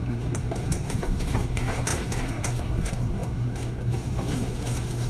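Wooden spoon stirring egg yolks and sugar in a stainless steel mixing bowl: irregular light clicks and taps of the spoon against the metal, several a second, over a low steady hum.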